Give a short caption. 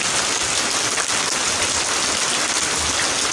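Steady rain falling on a muddy puddle and the plants beside it, with small drop ticks here and there.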